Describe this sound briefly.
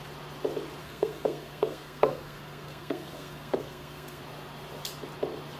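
Marker writing on a whiteboard: a string of short, irregular taps and strokes as letters are written, over a steady low hum.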